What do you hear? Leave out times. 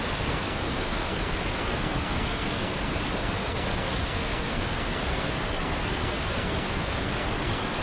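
Steady pink-noise hiss, even from low rumble to high hiss and unchanging throughout: the carrier of a 'morphic field' audio track.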